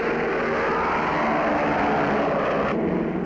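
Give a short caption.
De Havilland Mosquito's twin piston engines droning as the bomber flies past.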